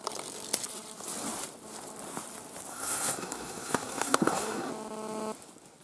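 A plastic trail-camera case and its strap handled: rustling, with clicks as the latches are worked and one sharp snap about four and a half seconds in as the case opens. A buzzing hum starts about four seconds in and comes and goes in short spurts near the end.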